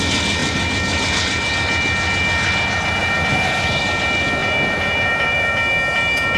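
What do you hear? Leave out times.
Railroad grade-crossing warning bell ringing steadily over the low rumble of a freight train's rear distributed-power locomotives moving away.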